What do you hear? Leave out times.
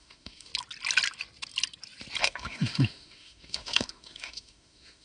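Hands splashing and squelching in shallow muddy water while digging freshwater clams out of the mud.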